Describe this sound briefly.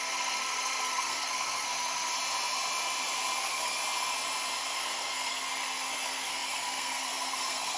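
Small handheld hair dryer blowing steadily.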